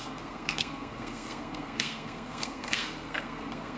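A deck of tarot cards being shuffled by hand: several short, soft card snaps and slides, the loudest about two seconds in.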